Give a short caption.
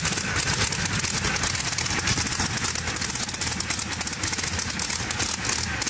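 Rolls-Royce Griffon Mk 58 V12 aero engine in a tractor-pulling machine idling steadily, with no revving, on a test run after its supercharger clutch was rebuilt and a new fuel distribution fitted.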